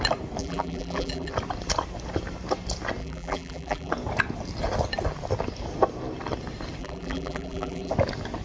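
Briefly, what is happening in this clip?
Close-miked eating of thick, chewy noodles in chili sauce: wet chewing and slurping with many small sharp clicks.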